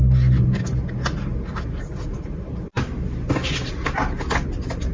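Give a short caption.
Stiff card packaging for an Apple Watch sport band being unfolded and handled: scattered soft rustles and light clicks of card.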